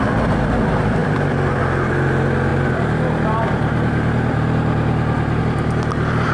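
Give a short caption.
Kawasaki Z1000 inline-four engine with an aftermarket 4-into-1 exhaust, pulling away in third gear and riding at low revs with a steady exhaust note, quiet enough that it hardly seems to have the exhaust.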